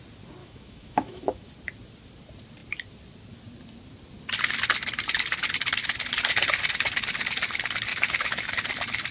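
Applicator tip of a bottle of racket stencil ink dabbed rapidly on badminton racket strings to fill in a stencilled logo: a dense run of quick light taps for about five seconds, stopping abruptly. A few sharp clicks come before it.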